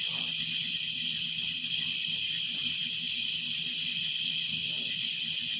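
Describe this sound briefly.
Steady chorus of crickets and other night insects, a continuous high-pitched trilling on several pitches.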